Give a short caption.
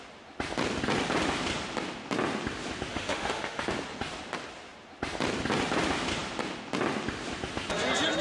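Fireworks going off.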